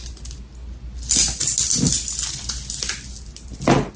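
Costume jewelry and plastic bags being handled on a table: a hissy rustle starts about a second in, then two sharp clicks come near the end.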